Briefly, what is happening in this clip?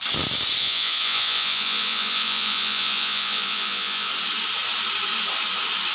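Pressure cooker's weighted whistle valve: a few short sputters and rattles as steam spurts past the weight.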